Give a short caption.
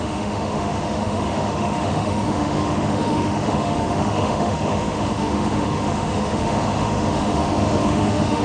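Water gurgling and bubbling over a steady low hum.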